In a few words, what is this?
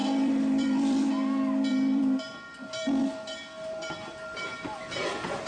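train whistle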